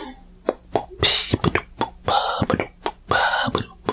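An irregular string of soft clicks, about four a second, mixed with short breathy hisses, made by a person's mouth close to the microphone.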